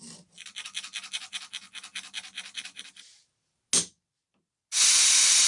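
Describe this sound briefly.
Hand file rasping across a small metal buckle part clamped in a vise, in several bursts of filing with short silent breaks between them.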